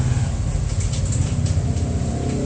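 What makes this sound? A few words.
vehicle engine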